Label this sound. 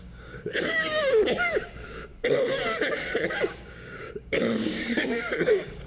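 cough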